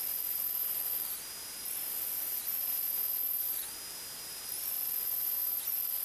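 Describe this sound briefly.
Bandsaw blade cutting steel angle iron, a high-pitched squealing ring over a hiss of cutting.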